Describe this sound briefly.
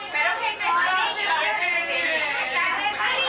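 Several people talking at once: lively, overlapping conversation around a table, with no single voice standing out.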